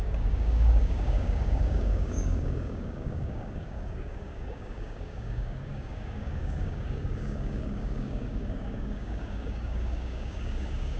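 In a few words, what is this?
street noise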